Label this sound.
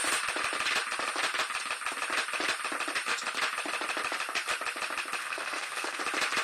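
airsoft gun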